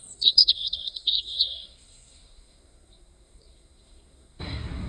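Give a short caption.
Wild birds calling outdoors.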